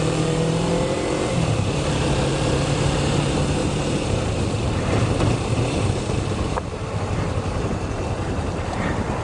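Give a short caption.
Motorcycle engine under way, heard from the rider's seat.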